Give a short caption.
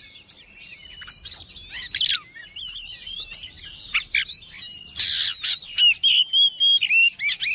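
Oriental magpie-robin (kacer) singing.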